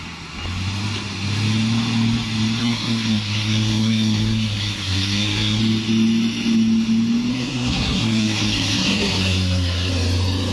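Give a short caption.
Hino truck's diesel engine labouring on a rough road, its note rising and falling as the driver works the throttle.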